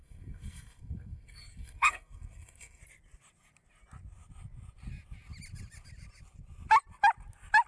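German shepherd barking: one bark a little over one and a half seconds in, then three quick barks close together near the end.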